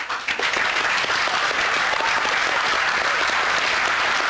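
Audience applauding: many hands clapping in a dense, steady clatter that swells in during the first half second.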